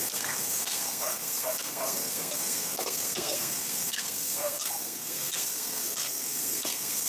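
Buffalo meat and celery sizzling in a large steel wok as they are stir-fried, with two metal spatulas scraping and clinking against the pan many times at uneven intervals.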